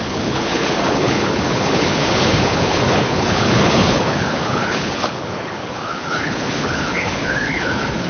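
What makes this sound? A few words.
ocean waves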